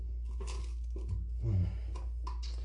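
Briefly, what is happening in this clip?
Metal hand tools clinking and scraping on a toilet's closet bolt: a wrench working the nut while a screwdriver pries under the bolt, which turns along with the nut and will not come off. Irregular sharp clicks throughout, over a steady low hum.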